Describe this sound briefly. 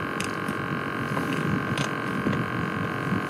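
Wind buffeting the microphone, with a faint steady hum and a few light clicks.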